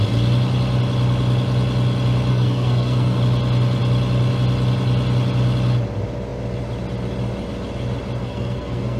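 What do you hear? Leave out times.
Fishing boat's engine running slowly while the boat is maneuvered in to park, with a steady hum.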